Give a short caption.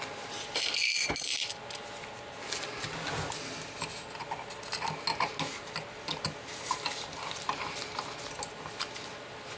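Small clicks, taps and clinks of hard little parts and hand tools being picked up and set down on a desk during lens reassembly.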